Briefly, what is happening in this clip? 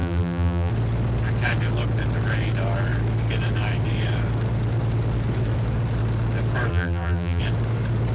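Steady low drone of a semi truck's engine and road noise, heard inside the cab while cruising at highway speed.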